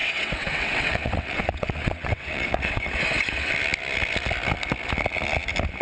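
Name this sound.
dirt bike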